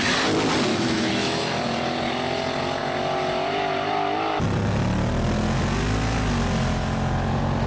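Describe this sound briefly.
Two street-race cars launching at full throttle, their engines revving up and stepping through the gears.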